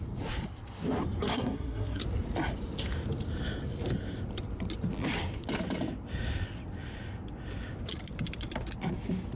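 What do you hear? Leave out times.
Irregular clicks, knocks and rustling from hands and metal tools working on a boat deck, as a hook is worked out of a big catfish with hemostats. A low steady background noise runs underneath.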